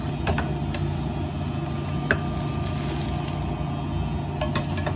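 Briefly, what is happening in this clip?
Food sizzling in a pan.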